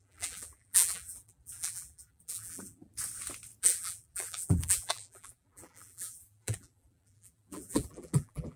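Short, irregular scuffs and rustles about two a second from someone moving around with a handheld camera, with a dull thump about halfway through and another near the end.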